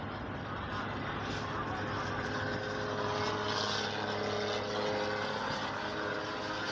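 Passenger bus engine running hard at road speed, heard from inside the cabin: a loud, steady drone with a fainter steady whine above it, mixed with road and wind noise.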